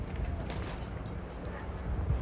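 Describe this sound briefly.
Hushed outdoor ambience while a golfer addresses a bunker shot, over the steady low hum and hiss of old broadcast audio.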